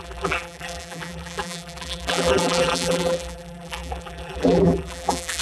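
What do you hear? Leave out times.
Wooden knocks and clatter from an old log swing being handled and taken apart on a wooden workbench.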